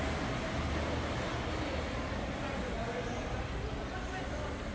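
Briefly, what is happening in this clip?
Road traffic at a busy curbside under a concrete overpass: cars driving past and idling in a steady low rumble, with faint voices of people nearby.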